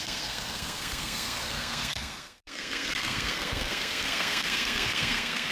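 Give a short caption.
Model railway train running on the track: a steady rolling rattle of wheels on the rails.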